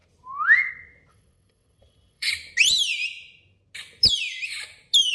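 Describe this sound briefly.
Rainbow lorikeet whistling.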